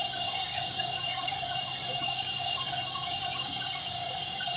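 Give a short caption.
Wood chipper machine running steadily: a constant rushing noise with a high, steady whine over it.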